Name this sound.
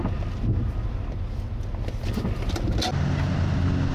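floodwater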